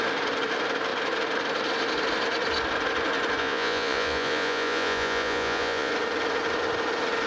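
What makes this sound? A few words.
metal lathe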